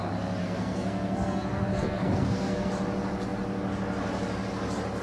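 Military fighter jet flying low overhead, its engines making a steady drone that swells to its loudest about two seconds in and then eases off.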